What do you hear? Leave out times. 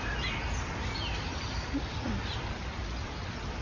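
Outdoor garden ambience: a steady background hiss and rumble with a few short, high bird chirps.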